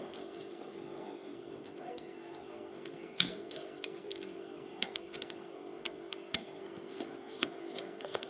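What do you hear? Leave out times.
Screwdriver turning out the display hinge screws of a ThinkPad L440 laptop lid: irregular sharp little metal clicks and ticks as the tip seats and turns in the screw heads, over a steady low hum.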